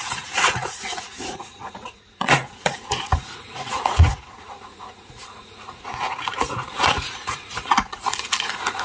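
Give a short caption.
Packaging being torn open and crinkled by hand, with irregular rustling and several sharp knocks among it.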